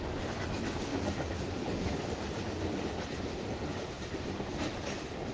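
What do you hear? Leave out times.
Freight cars of a long mixed freight train rolling past close by: a steady rumble with the clickety-clack of wheels over rail joints that keeps going throughout.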